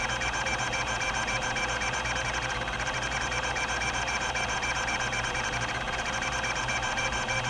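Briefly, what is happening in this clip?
Epson-Seiko HD-860 20 MB hard drive running.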